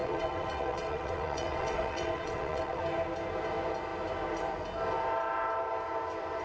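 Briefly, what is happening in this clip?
Freight locomotive's air horn blowing a long, loud chord for the grade crossing, growing louder and dropping in pitch as the engine passes.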